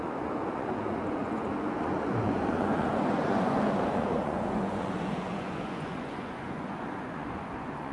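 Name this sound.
vehicle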